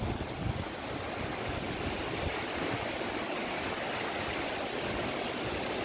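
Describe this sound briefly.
Waterfall and the white-water stream below it rushing over rocks: a steady, dense water noise.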